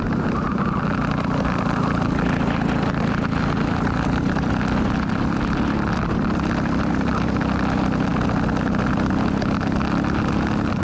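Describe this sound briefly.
Briggs & Stratton LO206 four-stroke single-cylinder kart engine running under racing load.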